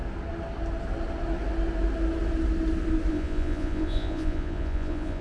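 A vehicle running: a steady low rumble with a droning tone that swells in the middle and eases off toward the end.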